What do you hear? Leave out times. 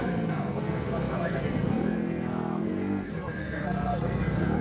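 Honda Grom's 125 cc single-cylinder engine revving up and down in repeated short bursts as it is ridden hard through tight turns, with other motorcycle engines running alongside.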